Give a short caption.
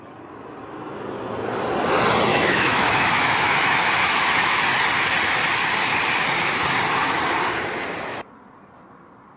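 Two trains passing at speed, each a loud rushing of wheels on rail and air with a pitch that falls as it goes by. Each cuts off suddenly.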